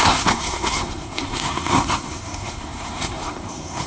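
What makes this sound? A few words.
fabric cover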